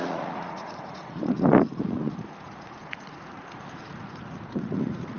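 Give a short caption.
Wind buffeting the microphone and tyre noise while riding an electric bicycle along a road.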